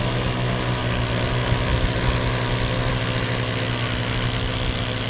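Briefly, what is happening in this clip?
The twin engines of a radio-controlled Transall model plane running on the ground.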